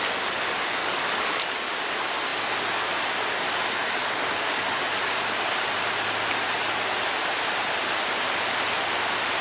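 Shallow, rocky trout stream running: a steady, even rush of water.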